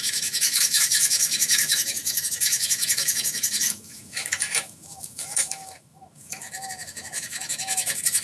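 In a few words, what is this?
hand filing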